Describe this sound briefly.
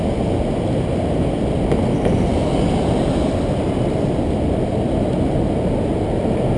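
Steady low rumble of city street traffic picked up by a camera on a moving bicycle, with wind on the microphone.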